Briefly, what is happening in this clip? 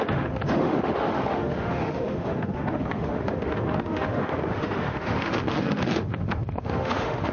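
Blustery wind buffeting the phone's microphone.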